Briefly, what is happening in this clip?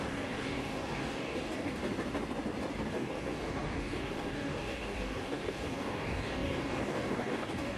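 Freight cars loaded with waste containers rolling past at close range: a steady rumble with the clickety-clack of wheels over the rail joints. Thin high wheel squeals come and go over it.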